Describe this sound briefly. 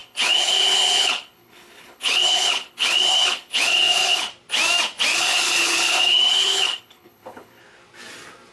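Cordless drill driving screws into wood, run in a quick series of short trigger bursts, each with a whine that rises as the motor spins up. It stops after one longer run, leaving a few faint knocks.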